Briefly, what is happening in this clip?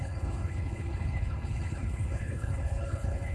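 Steady hum of a standing MF67 Paris metro car's onboard equipment, heard from inside the car.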